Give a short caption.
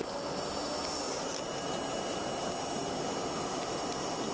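New York City subway train heard from its front window as it pulls out of a station and runs into the tunnel: a steady loud running noise with a motor whine that rises in pitch as the train accelerates.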